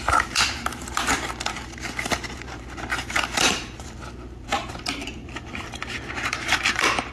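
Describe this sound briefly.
Rigid plastic clamshell packaging being pried open and handled.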